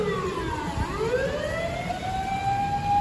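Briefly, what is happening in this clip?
Fire engine siren wailing.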